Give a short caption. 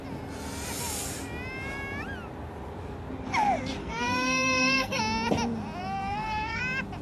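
Infant crying.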